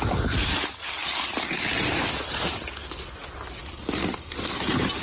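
Rustling and crunching of dry leaves and debris being disturbed, with a few sharp cracks and knocks.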